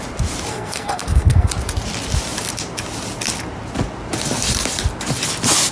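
Scissors snipping through tape and plastic wrap on a leather bag strap: a string of sharp snips, with crinkling of the plastic wrap about two-thirds of the way through.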